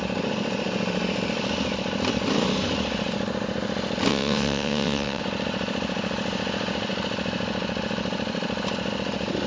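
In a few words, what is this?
motorcycle engine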